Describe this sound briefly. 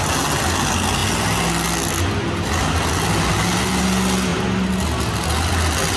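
Monster truck engine running loud and revving up and down repeatedly as the truck drives around the dirt track.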